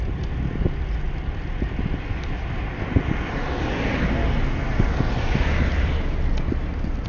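Wind rumbling on the microphone of a moving bike, with a few light clicks and knocks. About three and a half seconds in, a car passes, its tyre hiss swelling and fading over two or three seconds.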